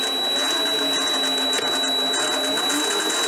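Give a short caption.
A few short clicks.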